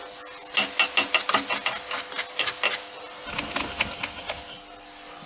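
Light clicks and taps, a few a second, of small metal parts being handled, dying away about four and a half seconds in, over a faint steady hum.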